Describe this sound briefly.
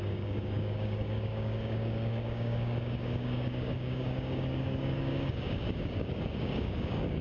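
Formula Basic single-seater race car's engine heard onboard at speed, its note holding fairly steady and climbing slowly.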